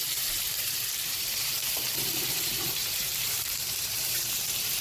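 Sausage browning in a frying pan, a steady sizzle of fat, with a single light click near the end.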